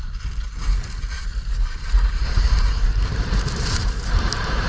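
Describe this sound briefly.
Wind buffeting the body-mounted camera's microphone with a steady low rumble, over skis hissing and scraping through snow in swells with each turn.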